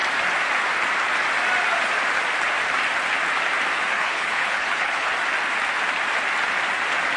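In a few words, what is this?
applause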